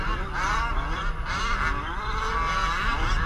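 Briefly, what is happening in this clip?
Several small two-stroke gas engines of 1/5-scale RC trucks running at once, their overlapping buzzing whines rising and falling in pitch as they rev up and back off.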